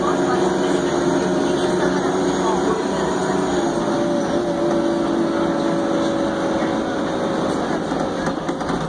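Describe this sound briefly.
Crown Supercoach Series 2 school bus's diesel engine running under way, heard from inside the cabin as a steady whine.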